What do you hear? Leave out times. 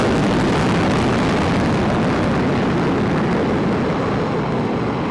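Twin-engine fighter jet taking off on afterburner.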